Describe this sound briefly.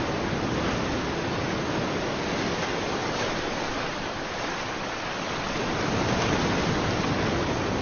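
Ocean surf.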